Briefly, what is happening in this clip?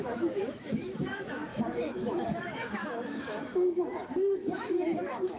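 Several people talking in a busy market, their speech overlapping and not clearly made out.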